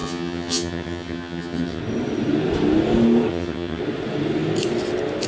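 Street traffic: a motor vehicle's engine running and accelerating, swelling to its loudest a little past the middle, with a few light clicks over it.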